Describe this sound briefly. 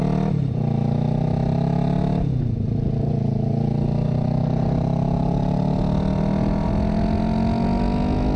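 Kawasaki Vulcan 500's parallel-twin engine through fishtail exhaust tips fitted with homemade silencers, heard from the rider's seat while accelerating through the gears.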